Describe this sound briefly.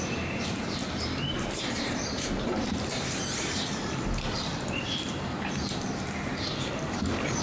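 Wet chewing and lip smacking while eating rice and dal by hand, with scattered soft clicks and squelches from fingers mixing rice on a steel plate.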